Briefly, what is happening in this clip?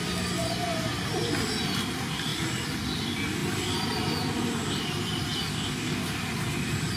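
Steady low hum and noise of a running motor, with a few faint high chirps over it.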